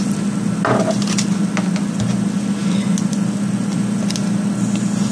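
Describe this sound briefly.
A few sharp little clicks and taps of nail-stamping tools being handled on a table, polish brush and bottle against a metal stamping plate.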